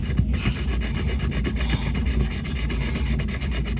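Felt-tip marker scrubbing back and forth on paper, colouring in an area with quick, closely spaced scratchy strokes.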